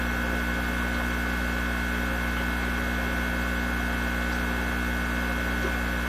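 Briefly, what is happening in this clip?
Steady electrical hum with a constant high whine over it, unchanging throughout.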